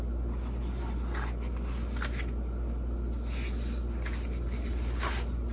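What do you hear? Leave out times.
Pages of a large coloring book being turned and handled by hand: a series of soft paper swishes and rustles, about eight in all, over a steady low hum.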